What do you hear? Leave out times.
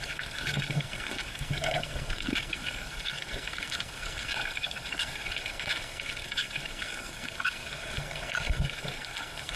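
Underwater ambience picked up by a camera in a waterproof housing: a steady muffled water hiss with many scattered sharp clicks and crackles, and occasional low thumps of movement.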